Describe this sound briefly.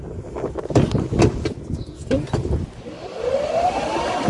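Club Car Precedent golf cart pulling off and stopping.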